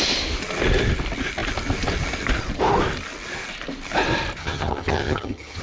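Evil Wreckoning LB mountain bike rolling slowly down a rocky trail: tyres crunching over rock and dirt, with irregular knocks and rattles from the bike as it drops over rocks.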